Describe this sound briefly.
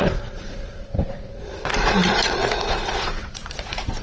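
Plastic and cardboard doll-box packaging crinkling and tearing as a doll is worked free of its box insert by hand.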